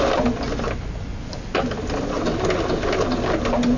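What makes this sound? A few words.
sewing machine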